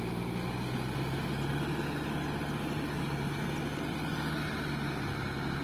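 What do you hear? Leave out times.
Kubota M6040SU tractor's four-cylinder diesel engine running steadily under load as it drives a rear rotary tiller through flooded paddy mud. The engine note dips and recovers a few times.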